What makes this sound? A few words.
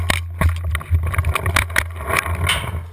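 paintball marker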